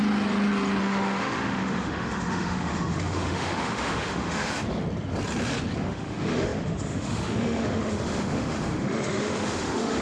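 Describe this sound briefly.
Monster truck engine under heavy throttle as the truck drives around a dirt track, its pitch rising and falling with the revs.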